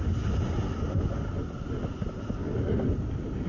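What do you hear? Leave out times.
Wind buffeting a body-worn camera's microphone in a low, uneven rumble.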